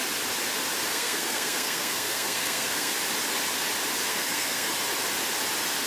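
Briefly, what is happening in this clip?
Leimaram Waterfall: a steady, even rush of falling water that does not let up.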